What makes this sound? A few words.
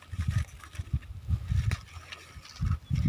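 handling noise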